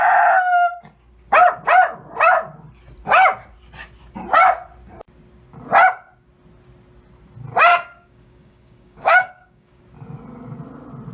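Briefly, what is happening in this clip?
Small dog barking.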